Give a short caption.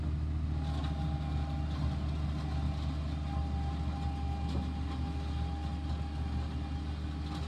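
Bobcat MT55 mini track loader's diesel engine running steadily under load, with a higher whine from the hydraulics that wavers and comes and goes as the loader digs and lifts its bucket.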